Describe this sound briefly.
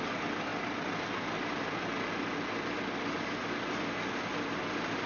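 Engine-driven bandsaw sawmill running steadily under load as its band blade cuts lengthwise through a log, with water lube spraying onto the blade.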